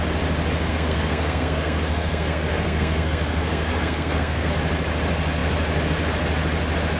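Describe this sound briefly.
A large log band saw running steadily with a deep hum, its blade sawing through a big log on the carriage.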